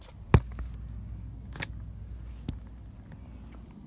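Handling noise from a green plastic shopping basket being carried and moved: a few sharp knocks and clicks, the loudest about half a second in, over a low steady rumble.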